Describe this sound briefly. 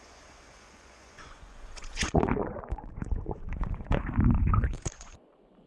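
Soft flowing river water.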